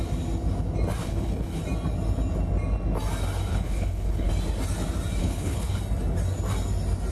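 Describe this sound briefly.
Freight trains passing close by in a run of short clips that cut in and out abruptly: heavy diesel locomotive rumble and wheels on rail, with air horns sounding.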